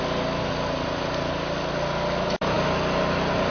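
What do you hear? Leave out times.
Steady mechanical hum of a small liquid bottle-filling machine running, with a faint tick now and then.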